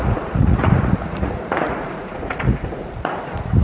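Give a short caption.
Scattered sharp cracks and pops of gunfire.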